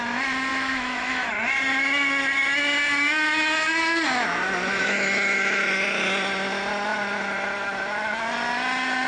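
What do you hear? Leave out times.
Hot Bodies Lightning GT radio-controlled car's nitro engine running, revving up and down under throttle.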